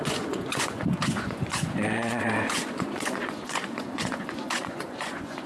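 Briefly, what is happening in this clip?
Footsteps walking on a gritty terrace path, heard as irregular short scuffs and clicks along with phone handling noise.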